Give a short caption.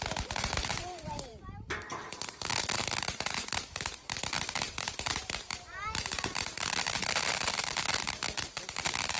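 Consumer ground fireworks going off: a fountain hissing and crackling with rapid pops as it sprays sparks. It comes in several long bursts separated by short breaks.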